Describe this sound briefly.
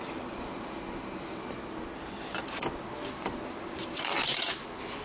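Handling noise.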